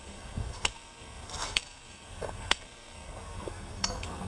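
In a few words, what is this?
hammer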